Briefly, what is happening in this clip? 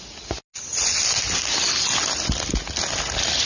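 Dry fallen beech leaves rustling and crackling as a hand pushes them aside to uncover a porcini mushroom.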